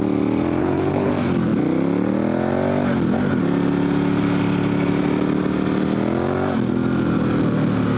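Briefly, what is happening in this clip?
KTM 1190 Adventure R's V-twin engine accelerating hard through corners.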